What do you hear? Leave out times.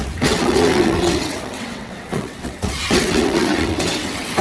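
Cardboard cases of liquid cleaner set down one after another on a metal roller conveyor and rolling along its rollers: a rattling rumble broken by a sharp thud each time a box lands, several times over.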